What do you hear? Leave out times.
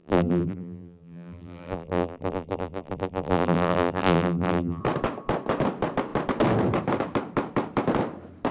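Heavy automatic gunfire.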